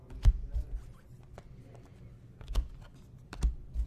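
Scattered light clicks and taps, the sharpest about half a second in, as glossy trading cards are thumbed and slid off a stack by hand.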